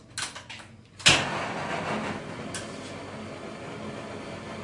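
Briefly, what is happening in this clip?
A few clinks of kitchenware against a large steel pot.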